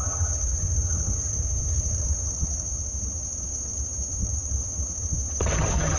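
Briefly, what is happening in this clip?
A steady, high-pitched chorus of insects, holding one pitch without a break, in summer hardwood forest.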